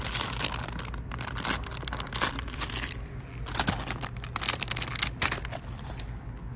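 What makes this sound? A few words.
plastic packaging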